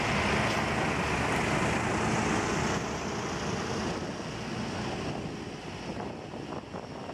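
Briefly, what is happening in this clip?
Diesel engines of Fendt tractors driving past at slow speed.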